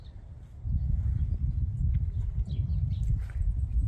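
Low, gusty rumble of wind buffeting the phone's microphone outdoors, starting about a second in, with faint rustling of leaves.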